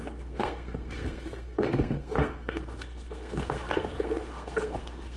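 A cardboard retail box being opened by hand: light scraping and rustling with a handful of sharp clicks and taps as the lid flap is worked loose and lifted.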